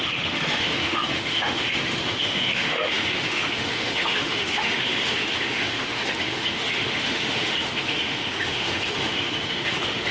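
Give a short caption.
Food sizzling and crackling in hot oil in a wok, with many small sharp pops.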